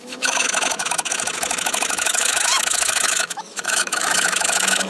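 Bare hacksaw blade worked by hand in short, rapid strokes, sawing through steel nails in the joint between timber boards. The sawing pauses briefly about three and a half seconds in, then starts again.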